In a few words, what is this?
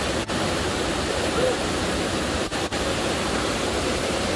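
waterfall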